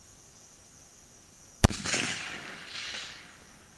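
A single shot from a scoped Howa 1500 bolt-action rifle in .30-06, about two seconds in, followed by a long rolling echo that swells again about a second later before fading.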